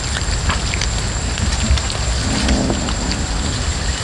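Cats chewing and crunching raw fish off a metal tray: scattered small clicks and crunches, with a faint low cat growl about two and a half seconds in.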